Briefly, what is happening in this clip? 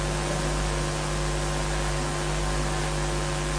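Steady electrical mains hum over a faint hiss, with no speech.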